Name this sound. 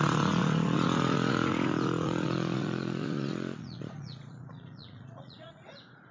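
motorcycle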